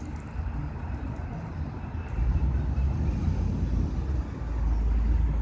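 Pickup truck with a front snowplow driving past close by, its engine giving a steady low rumble that swells a little past halfway and again near the end.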